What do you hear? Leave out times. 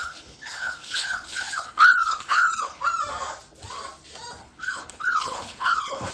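Bullmastiff puppies whining and yipping as they play.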